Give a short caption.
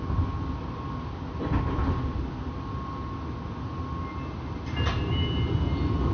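Fukuoka City Subway 2000 series car's Hitachi GTO-VVVF inverter whining under braking, heard from inside the car right above the unit: a tone falling in pitch over a steady high whine, with wheel and track rumble as the train slows to a stop at a station.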